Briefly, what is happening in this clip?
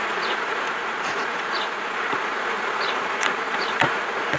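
Honeybees buzzing steadily around an opened hive.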